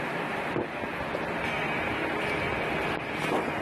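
Steady background hiss with two short, sharp clicks, one about a second in and one after three seconds, as small injector parts are handled on a towel.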